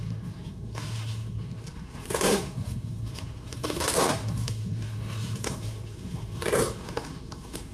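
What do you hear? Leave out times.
Thin plastic packaging sheets crinkling and rustling as they are handled.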